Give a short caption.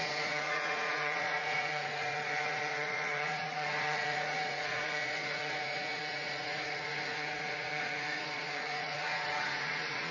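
Hitachi RB24EAP handheld leaf blower's 23.9 cc two-stroke engine running at a steady, unchanging pitch, with the rush of air from the blower nozzle.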